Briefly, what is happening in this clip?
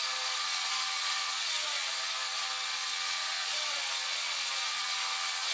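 Table saw ripping a pine board.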